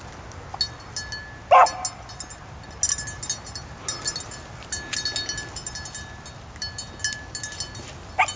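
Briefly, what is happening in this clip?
A beagle baying while running a rabbit's scent.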